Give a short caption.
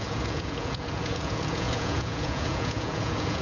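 Spice paste of shallots, garlic, lemongrass, ginger, chilli and turmeric sizzling and crackling steadily in hot oil, being fried until fragrant.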